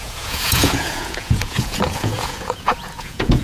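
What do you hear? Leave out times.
Scattered knocks, clicks and rustles of handling gear aboard a small boat, with a few louder knocks.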